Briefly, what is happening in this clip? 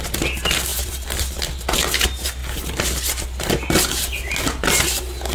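A deck of tarot cards shuffled by hand: a run of irregular short papery flicks and taps.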